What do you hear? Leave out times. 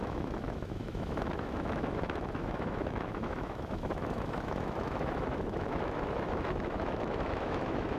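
Wind rushing over the microphone of a camera riding along on a moving bicycle.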